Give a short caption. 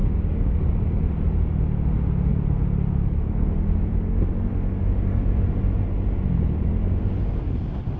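Honda Giorno 160 scooter's single-cylinder engine running under way.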